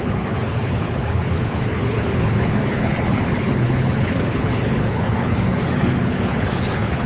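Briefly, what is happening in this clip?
Steady street traffic noise, an even rumble with no distinct events.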